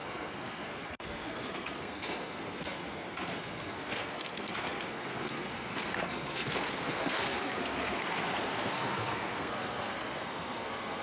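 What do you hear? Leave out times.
Shallow river rushing steadily over stones.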